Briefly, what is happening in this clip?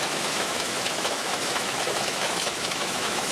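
Heavy downpour of rain mixed with small hailstones pelting down: a steady, dense hiss full of fine ticks.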